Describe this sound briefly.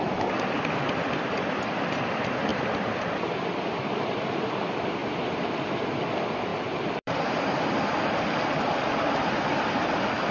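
Shallow stream rushing over rock, a steady hiss of water.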